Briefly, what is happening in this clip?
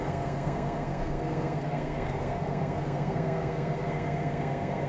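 Yanmar ViO35 mini excavator's diesel engine running steadily while the hydraulic boom and bucket dig and swing, heard from the operator's seat.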